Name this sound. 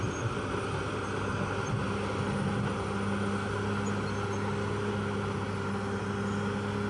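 bulldozer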